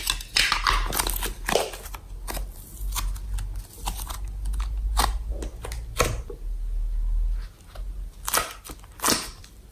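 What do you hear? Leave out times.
Close-up handling of plastic slime containers and soft modelling clay: crisp clicks and crinkles as a plastic lid is worked open.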